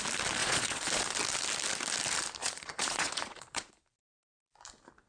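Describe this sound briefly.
A foil-lined potato chip bag being handled and pulled open.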